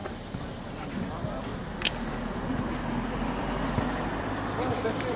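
A football being struck during futnet play on a hard outdoor court: one sharp thud about one and a half seconds in and two more close together near the end. Under them run a steady low rumble and faint distant voices.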